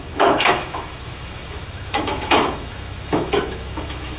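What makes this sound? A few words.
caulking gun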